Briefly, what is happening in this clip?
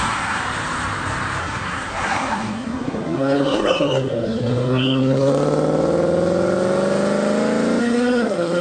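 Several performance cars accelerating hard past in turn, engine pitch climbing and dropping again and again as they shift up through the gears.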